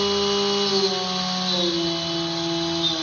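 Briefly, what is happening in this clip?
CNC router spindle motor on a converted Morbidelli machine, running with a steady whine that steps down in pitch a few times. It settles at a lower speed near 10,000 rpm.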